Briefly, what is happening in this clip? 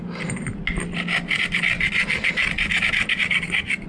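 Flat screwdriver scraping and digging caked dirt out of a Toyota Land Cruiser 40 series diff pinion flange, in quick short strokes of steel on steel.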